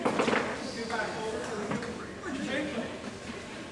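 Indistinct voices in a large hall, with a quick cluster of sharp knocks about a quarter second in.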